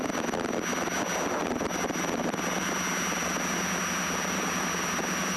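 Steady cabin noise of a Piper Seneca's twin piston engines and propellers, heard from inside the cockpit, with a steady low drone throughout.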